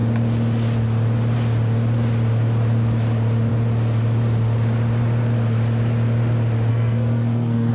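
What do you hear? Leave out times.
Speedboat engine running steadily under way.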